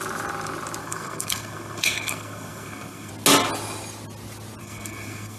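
A few small clicks of eggshell and crockery being handled, then one louder knock about two-thirds of the way in as an egg is cracked against the rim of a ceramic bowl, over a faint low hum.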